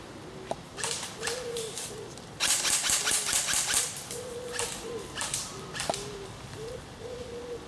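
Airsoft rifle (an M4-style replica) firing a quick string of about eight sharp shots over a second and a half, starting about two and a half seconds in.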